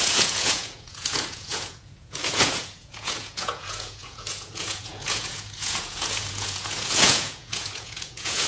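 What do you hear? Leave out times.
Thin LDPE plastic bag crinkling and rustling by hand in irregular bursts as a car head unit is worked out of it.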